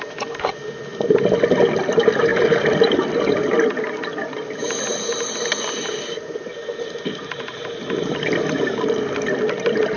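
Scuba diver breathing through a regulator underwater: a gush of exhaled bubbles, a short hiss of inhalation about four and a half seconds in, then another bubble exhalation near the end.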